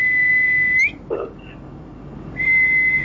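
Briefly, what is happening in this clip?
Whistling.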